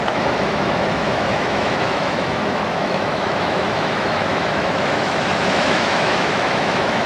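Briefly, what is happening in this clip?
Ocean surf: a steady rush of waves breaking and washing in.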